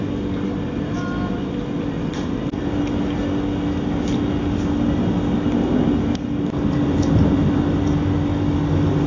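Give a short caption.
A steady motor hum.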